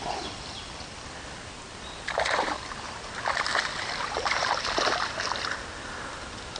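A small hooked fish splashing at the surface in shallow water as it is reeled in to the bank, in a few short, irregular bursts starting about two and a half seconds in.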